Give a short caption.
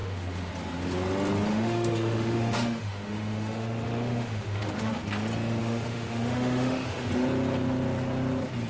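Engine of an off-road vehicle driving a rough dirt course, heard from inside the cab, its revs rising and falling again and again.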